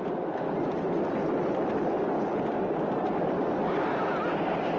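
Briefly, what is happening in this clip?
Film soundtrack of a chariot race: several horse teams galloping.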